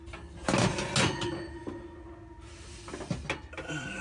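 Two sharp clicks about half a second apart near the start, then a few fainter taps near the end: a screwdriver prying at the spring clips that hold an oven's light socket.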